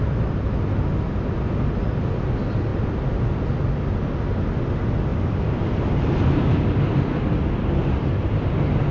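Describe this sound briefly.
Inside an R211A subway car pulling out of a station: the steady low rumble of wheels on rail and the car running.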